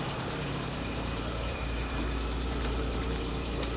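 Car petrol engine idling steadily while running on its CNG gas kit, with a couple of light clicks near the end.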